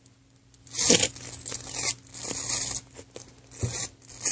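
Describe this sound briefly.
A plastic squeeze bottle of liquid glue crackling and crinkling as it is squeezed, in four short noisy bursts.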